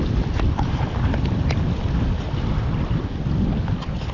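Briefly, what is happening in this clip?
Wind buffeting the microphone: a dense, gusting low rumble.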